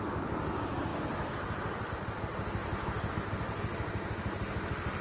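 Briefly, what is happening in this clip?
A motor vehicle engine running steadily with an even pulsing throb.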